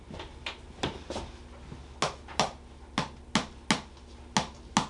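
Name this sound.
massage hammer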